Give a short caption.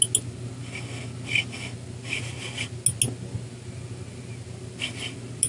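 Clicks of a computer pointing-device button, as menu choices and on-screen buttons are selected: four quick pairs of sharp clicks, each a press and release, with a few softer ticks between them. A faint steady low hum sits underneath.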